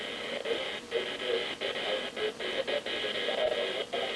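Electric hair clippers buzzing steadily as they shave a man's head, the hum broken by a few brief dips.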